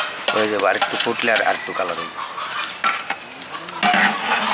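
Long metal ladle stirring rice in a large metal pot of boiling water, over the hiss of the boil. Two sharp knocks come about three and four seconds in.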